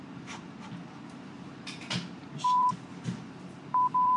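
Censor bleeps: a loud, pure 1 kHz tone sounding three times, once about two-thirds of the way in and twice in quick succession near the end, covering bleeped-out swearing. Between the bleeps there are brief rustles of movement.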